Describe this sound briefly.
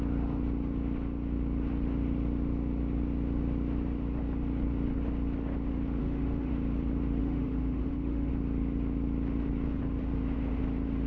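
Motorcycle engine running at a steady speed on the move, a constant drone that holds its pitch.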